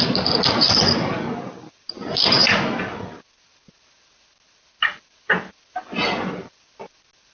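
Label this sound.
clicking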